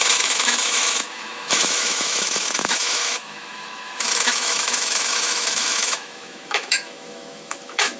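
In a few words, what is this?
welder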